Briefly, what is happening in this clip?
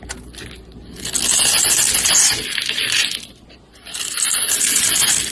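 Dry bar soap being shaved and cut with a snap-off utility knife blade, flakes and cubes breaking away.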